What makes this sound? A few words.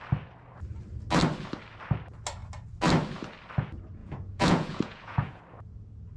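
rifle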